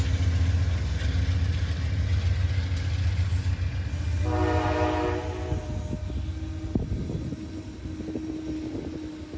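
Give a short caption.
Amtrak GE P42DC diesel locomotives pulling the train past.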